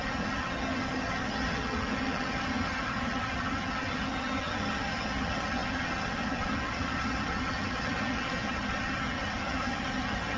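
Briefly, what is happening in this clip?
A steady mechanical hum, even and unchanging, made of many held tones.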